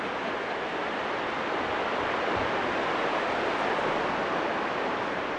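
Sea surf washing onto the shore, a steady rush that swells a little in the middle and eases off near the end.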